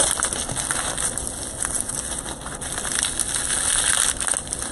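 A plastic poly mailer bag crinkling and rustling as it is handled and torn open by hand, with a few sharper crackles about four seconds in.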